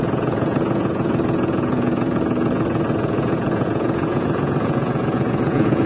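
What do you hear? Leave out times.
Engine running steadily with a low pulsing hum.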